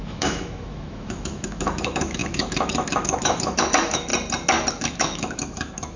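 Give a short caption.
Raw eggs being beaten in a glass bowl, the utensil clinking rapidly against the glass. A few single taps come first.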